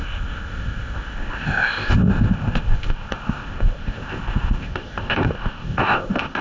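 Sharp knocks and clatters of a spear shaft and gear against a fiberglass boat, over water splashing and sloshing against the hull, more of them in the second half.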